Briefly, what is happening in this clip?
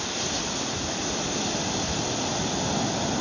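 Sea surf washing up a sandy beach.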